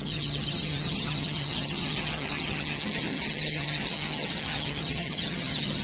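A crowd of baby chicks peeping nonstop: many high, short, falling cheeps overlapping in a continuous chorus.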